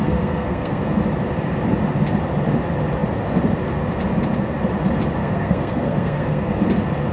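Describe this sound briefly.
Inside the passenger car of a JR Hokkaido 789 series limited express electric train running between stations: a steady rumble of wheels on rail, with scattered faint ticks.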